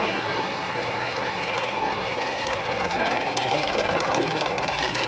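Model freight train cars rolling past on the layout track, a steady rolling rumble with faint wheel clicks, under indistinct background voices.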